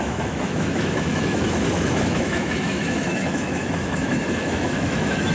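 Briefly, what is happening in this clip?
Freight train of rail tank cars rolling past, its steel wheels running over the rails in a steady, loud clatter with a thin high ring.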